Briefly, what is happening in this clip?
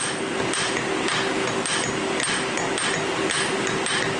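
Hand hammers striking red-hot steel on an anvil in quick, regular blows while an anvil is forged by the build-up method.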